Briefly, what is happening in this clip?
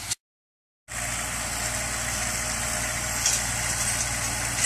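Compact tractor's diesel engine running steadily under load, driving a rear PTO flail mulcher (Sicma TE 160) that shreds grass, a constant mechanical hum under a rough, crackly shredding noise.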